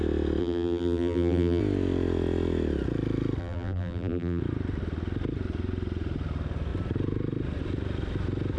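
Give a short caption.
Dirt bike engine running close to the microphone, its revs rising and falling continually with the throttle while riding along a trail.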